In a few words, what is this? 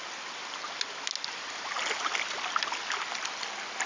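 carp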